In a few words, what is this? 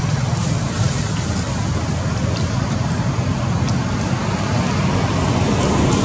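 background noise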